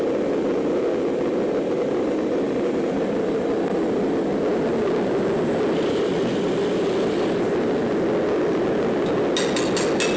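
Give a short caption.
Gas forge burner running at full flame, a loud steady rushing roar of gas burning inside the lit forge.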